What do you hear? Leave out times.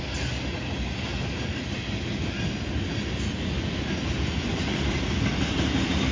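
Freight train of boxcars, tank cars and covered hoppers rolling steadily past: a loud continuous rumble of steel wheels on rail, with faint scattered clicks.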